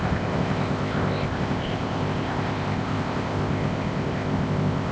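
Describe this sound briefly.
Steady city road traffic: motor vehicles running and passing, a continuous low rumble of engines and tyres.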